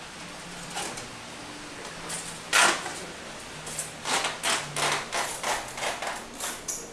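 Market-stall clatter: a single sharp knock about two and a half seconds in, then a quick run of knocks and clacks, with faint voices in the background.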